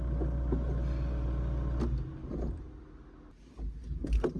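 A car engine running steadily with a low drone, which fades away about two seconds in; a few low thumps follow near the end.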